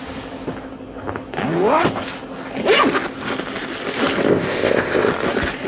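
A run of rasping, ripping pulls, some rising in pitch, as material is pulled and torn during pattern-making work on a motorcycle seat cover. The sounds start about a second in and recur several times.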